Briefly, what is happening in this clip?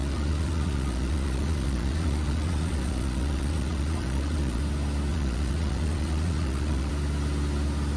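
Light single-engine propeller airplane's engine and propeller droning at a steady pitch, heard from inside the cockpit.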